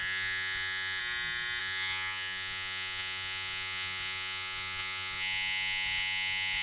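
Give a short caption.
Gold cordless electric hair trimmer running with a steady buzz while it cuts short hair, its tone shifting a few times.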